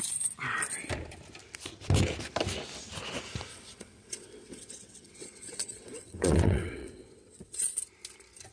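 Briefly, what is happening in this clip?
A large ring of keys jangling as keys are sorted and tried in the steering-column ignition of a 1986 Chevrolet Caprice Classic. Irregular knocks and clunks come in between.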